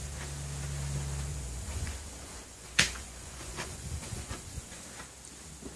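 A single sharp click about three seconds in, followed by a few fainter clicks and taps, over a low hum that fades out about two seconds in.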